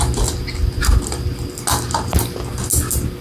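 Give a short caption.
A Morkie puppy chewing and gnawing a small plastic Happy Meal toy: faint, irregular clicks and crunches of teeth on plastic.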